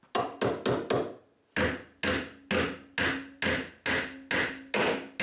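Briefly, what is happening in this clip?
Hammer striking a flat metal bar clamped in a bench vise, bending it.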